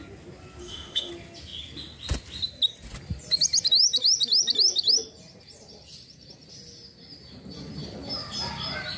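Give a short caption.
Caged minivet (mantenan) singing.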